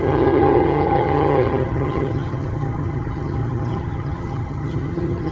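Distant diesel freight locomotive's air horn sounding a chord in one long blast of about two seconds, then a second, shorter blast starting near the end, over a steady low rumble.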